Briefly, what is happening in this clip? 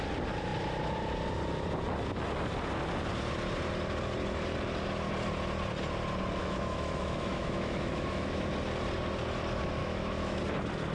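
Go-kart engine heard on board, revving up along the straights and dropping in pitch as the kart slows for corners, several times over.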